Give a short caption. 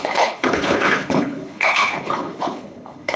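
Hard plastic storage bins being handled, with a series of irregular clacks, knocks and rustles as the nested bins and the packing pieces inside them are moved about.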